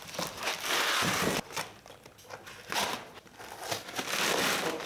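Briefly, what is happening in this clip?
A cardboard shipping box being slit open with a knife and its taped flaps torn back: scraping, ripping and crinkling cardboard and packing tape.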